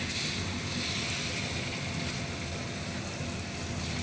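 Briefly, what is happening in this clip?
Spoonfuls of malunggay, egg and flour batter sizzling in hot oil in a wok, frying into fritters.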